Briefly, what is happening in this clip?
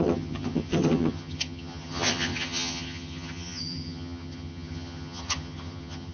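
Handling sounds in a plastic kayak: scattered knocks and splashes.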